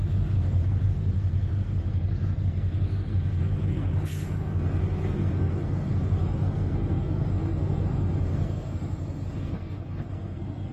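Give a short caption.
Diesel generator set in an Indian Railways LHB luggage-brake-and-generator power car, running with a loud steady low hum as the express train draws in and comes to a stand.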